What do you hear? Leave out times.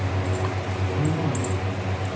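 A steady low hum, like a running fan motor, with a few faint clinks of steel dishes.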